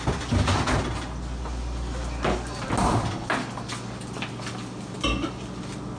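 Kitchen items being handled on a counter: a handful of scattered knocks and clatters, the loudest about two and a half seconds in, over a low steady hum.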